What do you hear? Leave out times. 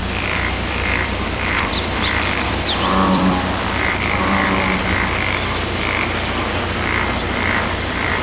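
Frogs calling.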